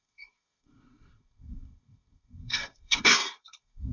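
Scrapes and clicks of a laser cutter's metal parts being moved by hand, soft at first, then two short louder rasping bursts about three seconds in.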